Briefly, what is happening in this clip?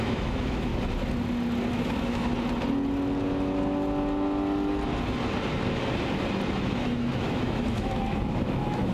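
The BMW 525i E34's 2.5-litre M50B25TU inline-six engine, heard from inside the cabin, pulling hard on track.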